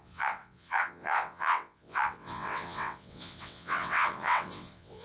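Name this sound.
puppy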